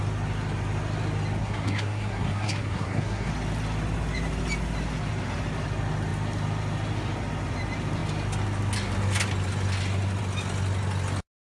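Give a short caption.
Engine of a vehicle towing a drag harrow, running steadily at a constant speed, with a few short rattles from the harrow frame and chains.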